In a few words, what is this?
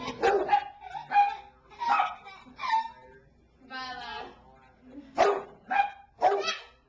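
dog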